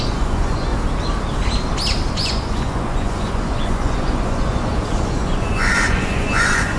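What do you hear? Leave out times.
Birds chirping in short, high calls scattered throughout.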